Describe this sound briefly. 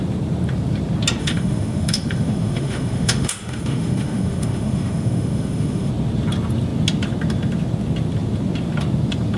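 Steady low rushing room noise, with scattered light clicks and ticks as yellow fiber-optic tails and their plastic MPO connectors are handled and routed on a rack-mounted fiber chassis.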